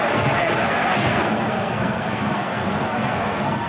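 Football stadium crowd: a steady din of many voices from the stands, with a few single shouts rising briefly above it near the start.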